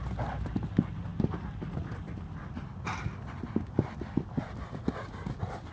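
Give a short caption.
Hoofbeats of an Appendix Quarter Horse running loose on the dirt of an arena: many irregular thuds that come and go as he passes along the fence.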